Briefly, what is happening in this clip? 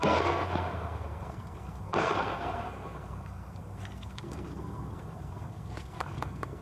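Aerial firework shells bursting.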